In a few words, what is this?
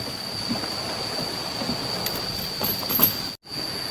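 chain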